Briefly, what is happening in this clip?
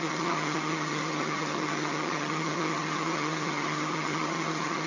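Steady mechanical hum with a few fixed tones over a light hiss.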